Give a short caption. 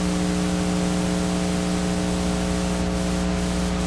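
Steady electrical mains hum with a stack of even overtones over a constant hiss; no game or crowd sound comes through.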